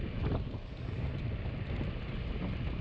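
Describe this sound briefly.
Steady wind rumble buffeting the camera microphone as a road bicycle descends at about 35 km/h, with a few faint knocks.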